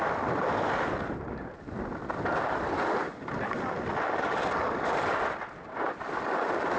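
Atomic 100 CTi skis carving on packed snow: a scraping hiss that swells and fades with each turn, about four turns. Wind buffets the microphone throughout.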